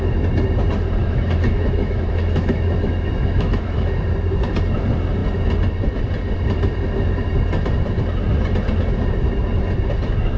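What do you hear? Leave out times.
Railroad motorcar (track speeder) running along the rails: a steady low engine and rolling rumble, with irregular sharp clicks as the wheels cross rail joints.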